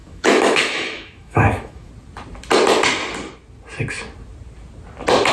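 Hand claps: three times, about every two and a half seconds, two sharp cracks close together, from clapping while a tossed kumquat is in the air and then catching it.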